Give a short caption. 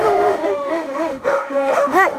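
Many dogs barking and yelping at once, a dense chorus of short overlapping barks with no break.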